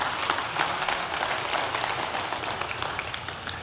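A congregation applauding, a dense patter of many hands clapping that gradually dies away.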